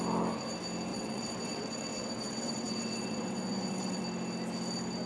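Steady drone of the fishing vessel Northwestern's diesel engines running at idle, an even hum made of several low tones. A louder sound over it stops about half a second in.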